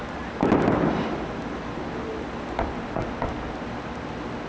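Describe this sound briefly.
Aerial fireworks shells bursting.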